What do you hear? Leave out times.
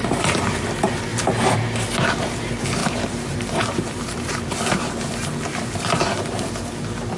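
Sponge-cake batter being gently folded into whipped egg whites in a bowl: soft, quiet scraping and squishing of the utensil through the foam, with a few light clicks scattered through.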